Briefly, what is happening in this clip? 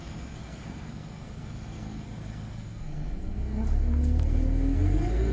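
Alexander Dennis Enviro 200 single-deck bus engine, first idling with a steady low rumble.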